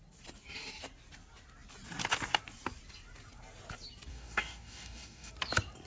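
A broad flat hoof-trimming blade shaving and cutting the horn of a donkey's hoof against a wooden block: a series of crisp, irregularly spaced scraping cuts, busiest a little over one and a half seconds in.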